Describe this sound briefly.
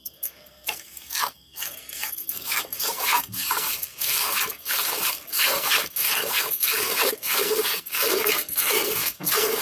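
Cow being milked by hand.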